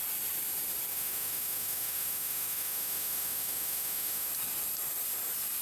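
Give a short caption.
Electric heat gun running, blowing hot air onto wood: a steady hiss of airflow with a thin high whine.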